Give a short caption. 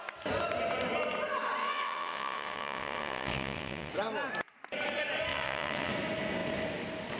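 Sounds of an indoor basketball game: the ball bouncing on the court, high-pitched squeaks and shouting voices.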